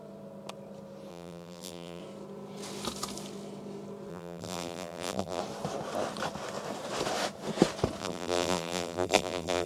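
Cardboard box flaps and a foam packing sheet being handled as the box is opened: faint rustling and scraping with a few light knocks. It starts about halfway through and gets busier toward the end.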